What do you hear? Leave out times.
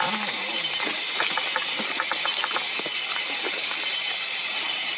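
Steady high-pitched chorus of night insects, with scattered sharp clicks and taps.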